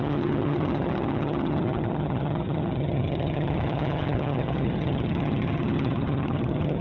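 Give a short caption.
Motorcycles riding past one after another, mostly big cruiser bikes, their engines running loud and revving as each goes by, the pitch rising and falling with each pass.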